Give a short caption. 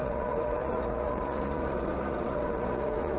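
Claas Jaguar 830 self-propelled forage harvester running steadily while working through swathed grass, heard from inside its cab.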